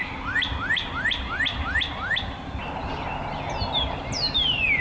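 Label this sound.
wild turkey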